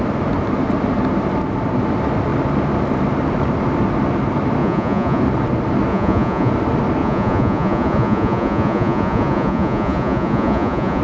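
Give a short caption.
Car driving at steady road speed.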